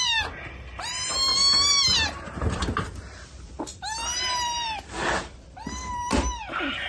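Kitten meowing about five times, each call high-pitched and arching up then down, the last one short. A sharp click sounds about six and a half seconds in.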